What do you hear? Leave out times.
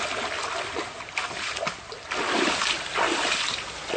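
Shallow stream running over stones, with irregular splashing from feet wading through the water.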